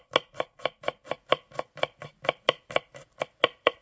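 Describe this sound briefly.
Chef's knife chopping garlic cloves on a wooden cutting board.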